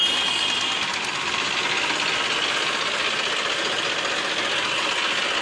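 Massey Ferguson tractor's three-cylinder diesel engine running steadily at an even level.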